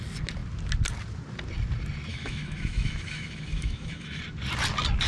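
Wind buffeting the microphone as a steady low rumble, with two sharp clicks between a half and one and a half seconds in and a hiss building near the end.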